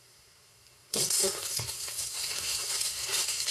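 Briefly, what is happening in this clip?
Mathews compound bow shot.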